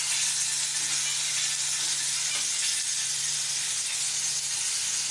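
Onion-tomato masala and fried capsicum pieces sizzling in a steel kadai while a spatula stirs them, with a few faint scrapes. A steady low hum runs underneath.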